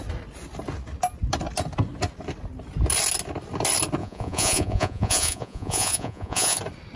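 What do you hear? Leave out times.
A ratchet with a 10 mm socket clicking as it tightens down the bolts that clamp a seat-harness strap. A few scattered clicks come first.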